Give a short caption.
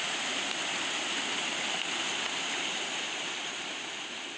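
Rushing water of woodland cascades and a small waterfall running high after heavy rain, a steady noise.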